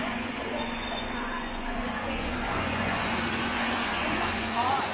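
City bus running at the kerb, a steady low engine hum with a deeper rumble building about halfway through, over general street traffic noise.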